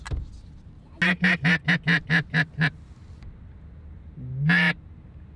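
Duck quacking: a quick run of about eight quacks, then a single longer quack a second and a half later.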